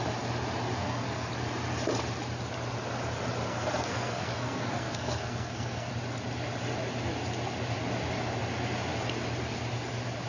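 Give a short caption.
Steady rush of a fast-flowing river below a dam, with a steady low hum underneath.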